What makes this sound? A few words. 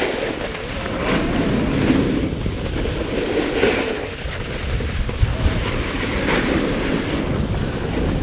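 snowboard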